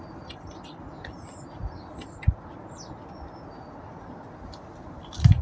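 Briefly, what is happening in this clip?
Small birds chirping in the background with short, high calls and quick glides, over quiet close-up chewing.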